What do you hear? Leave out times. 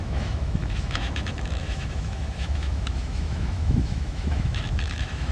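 Freight wagons rolling slowly over the rails during shunting, their wheels rumbling and clattering over the track.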